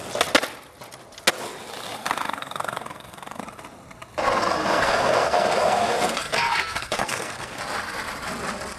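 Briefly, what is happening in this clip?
Skateboard wheels rolling over pavement, with sharp clacks of the board striking the ground many times.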